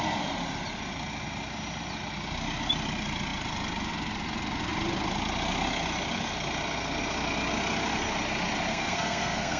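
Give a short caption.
Tractor diesel engines of a Deutz-Fahr 5080D front loader and a Landini 4-070 running steadily, the engine speed rising and falling a few times as the loader works.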